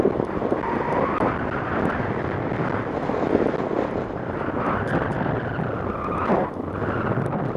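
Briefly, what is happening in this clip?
Burton T7 snowboard sliding and turning through snow, a steady rushing scrape that swells and eases with the turns, mixed with wind on the helmet camera's microphone.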